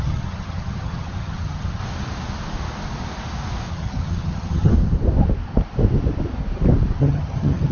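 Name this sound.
wind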